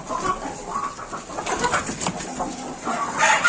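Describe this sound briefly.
Chickens clucking on and off.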